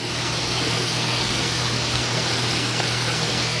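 Steady rushing of water circulating through a saltwater aquarium's plumbing, with a steady low hum underneath. A man's voice starts speaking right at the end.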